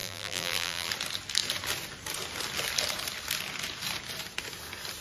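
Paper wrapping rustling and crinkling as it is pulled off a small ceramic pot by hand, a steady run of small crackles.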